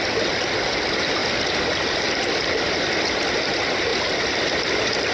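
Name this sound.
dam spillway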